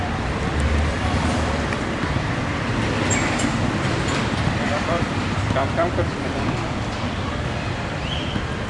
School playground, sounds of children playing basketball.
A student fakes an injury to avoid playing soccer with her classmates.
United States, 17 February, 10:10